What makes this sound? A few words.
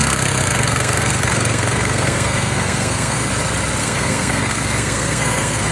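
snowblower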